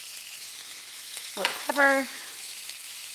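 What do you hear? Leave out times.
Asparagus and garlic sizzling steadily in hot olive oil in a skillet on an induction stove.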